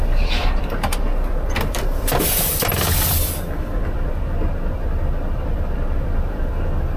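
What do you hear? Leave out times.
Volvo FH truck engine running with a steady low rumble heard from inside the cab.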